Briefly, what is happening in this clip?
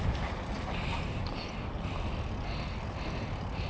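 Mountain bike rolling along an asphalt street, with tyre and drivetrain noise and a steady low rumble of wind on the microphone.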